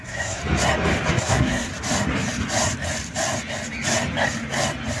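A stone roller scrapes back and forth on a flat stone grinding slab (shil-nora), crushing dried red chillies and black cumin seeds, with a gritty rubbing at about three strokes a second.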